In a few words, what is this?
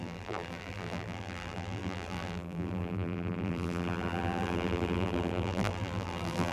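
truck engine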